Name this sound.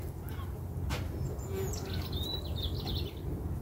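bird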